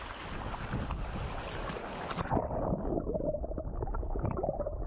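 Shallow reef water splashing and churning at the surface, then about two and a half seconds in the sound turns muffled as it is heard from underwater: low rumbling and gurgling of moving water.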